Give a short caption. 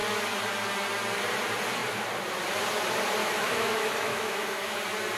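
Hexacopter drone hovering: its six motors and propellers give a steady buzz made of several close pitches that shift slightly as it holds position.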